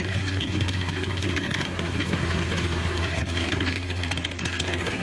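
M3 Lee medium tank driving across dirt, its engine running steadily with a fast ticking clatter over the low engine note.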